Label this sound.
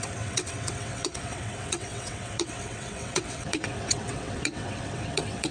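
ticking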